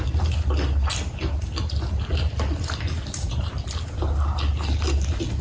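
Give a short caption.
Close-up eating sounds of two people eating by hand: quiet chewing, wet mouth and lip sounds, and fingers working rice and pork curry on plates, with occasional crunchy bites of fried cauliflower pakoras. A low steady hum runs underneath.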